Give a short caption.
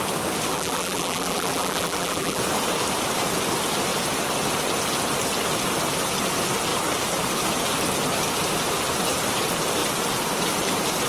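Steady rain falling: an even hiss with many small drop hits.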